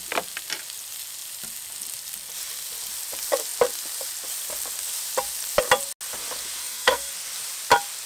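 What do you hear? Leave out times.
Shallots, garlic and paste sizzling in a non-stick frying pan with a steady hiss, while a metal ladle stirs them and clicks and scrapes against the pan.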